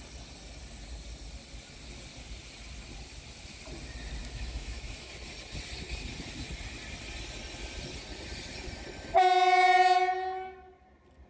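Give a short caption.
A large diesel locomotive's engine running as it approaches, growing louder.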